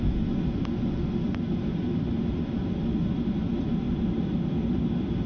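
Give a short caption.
Cabin noise inside a Boeing 737-800 taxiing: the steady low rumble of its CFM56 jet engines and the airframe, with a few faint clicks.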